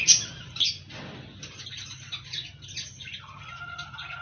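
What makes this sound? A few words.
parrot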